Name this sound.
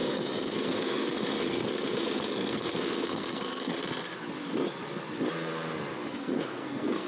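dirt bike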